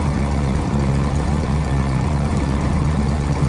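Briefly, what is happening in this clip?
Cessna 150H's four-cylinder air-cooled Continental O-200 engine and propeller running steadily, a constant low drone heard inside the cabin.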